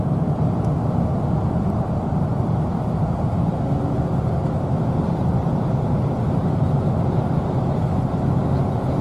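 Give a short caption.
Steady road noise from a car's tyres and engine, heard inside the cabin of the moving car.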